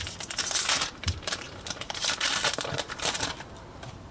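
A Japanese Pokémon booster pack's wrapper being torn open and handled, a quick run of sharp rustles that stops about three and a half seconds in.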